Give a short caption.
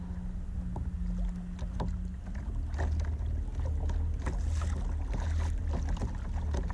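Wind buffeting the microphone on a fishing kayak at sea: a heavy, steady low rumble with water splashing and lapping against the plastic hull in small crackling spatters.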